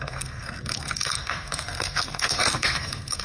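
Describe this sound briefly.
Clear plastic blister packaging crinkling and crackling as small toy accessories are worked out of it by hand.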